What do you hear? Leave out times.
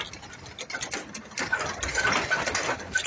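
Boom truck driving down a rough gravel road, heard from its open cargo bed: the engine runs under a constant clatter and banging of the loose lumber load and the truck body jolting over the bumps.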